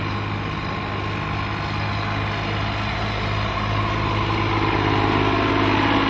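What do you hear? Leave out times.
Engines of vintage farm tractors running as the tractors drive past one after another.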